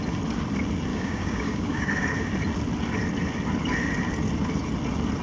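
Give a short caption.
Steady rush of wind on the microphone and tyre rolling noise from a bicycle riding along an asphalt road.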